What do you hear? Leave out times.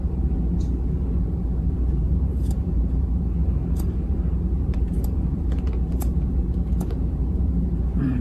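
Barber's shears snipping through a section of wet hair held between the fingers.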